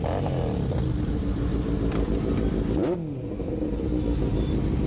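Several motorcycle engines idling together, with one throttle blipped about three seconds in, the revs rising quickly and falling back.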